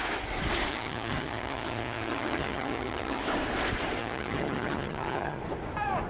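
Red Arrows' BAE Hawk T1 jets flying past in formation: a loud, steady rush of jet engine noise.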